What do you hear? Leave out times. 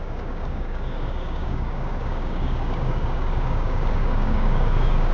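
Slow street traffic of auto-rickshaws and motorcycles moving through a flooded road.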